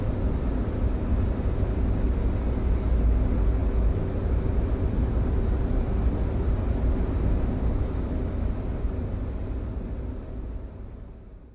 中山區康樂里, Taipei City - air conditioning noise
Building air conditioning noise
5 May 2014, 15:20